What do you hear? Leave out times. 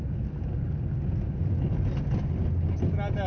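Car driving on an unpaved dirt road, heard from inside the cabin: a steady low rumble of engine and tyres, with scattered knocks and rattles from bumps in the road.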